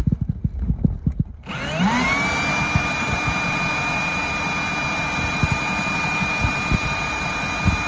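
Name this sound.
drill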